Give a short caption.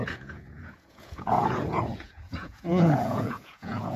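Laika dogs growling at each other in play, in repeated short bouts.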